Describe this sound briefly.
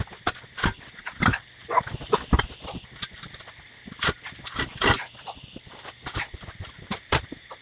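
Footsteps crunching in deep snow, with irregular sharp knocks and scrapes as a heavy steel forge-press frame is shoved and tipped along.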